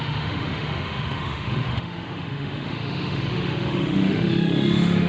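Street traffic with a motorcycle engine passing close by, growing louder to a peak about four and a half seconds in and dropping a little in pitch as it goes past, over the steady noise of other vehicles.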